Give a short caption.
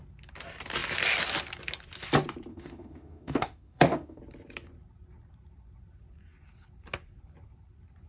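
Glued cardboard Lego box being torn open and its plastic parts bags crinkling, in a run of tearing and rustling bursts.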